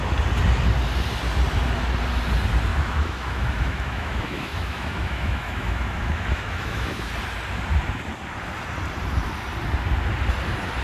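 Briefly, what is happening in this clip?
City street sound: road traffic going by, with a heavy steady low rumble.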